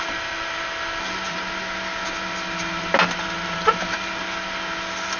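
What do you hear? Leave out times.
Plywood parts knocking and clacking as they are handled and the hinged plate is tilted: four short knocks.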